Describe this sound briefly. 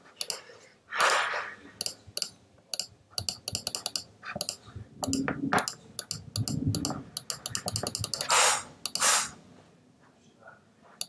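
Typing on a computer keyboard: irregular keystroke clicks, fairly quiet, with a few short rushes of noise in between.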